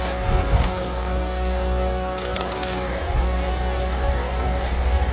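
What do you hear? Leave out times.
Mini evaporative air cooler fan running at its strong setting: a steady whir of airflow and motor hum, with brief rustles of paper strips flapping in the air stream.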